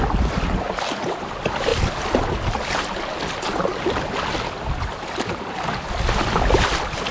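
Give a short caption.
Shallow river water rippling and splashing over rocks around a moving kayak, with wind rumbling on the microphone.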